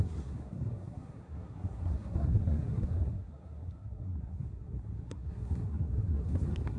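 Airflow buffeting the microphone of a camera on a paraglider in flight: a low rumbling wind noise that swells about two and a half seconds in, drops briefly a second later and builds again, with a couple of small clicks near the end.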